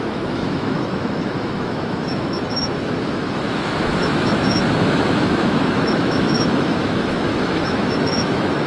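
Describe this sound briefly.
Sea surf washing onto a beach.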